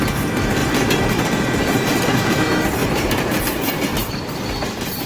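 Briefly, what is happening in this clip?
Battery toy train running on its plastic track.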